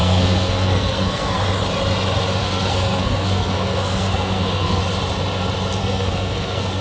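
Kubota DC70 combine harvester's diesel engine running steadily under load while it cuts and threshes rice, a continuous drone with mechanical rattle; a low hum in it eases off about half a second in.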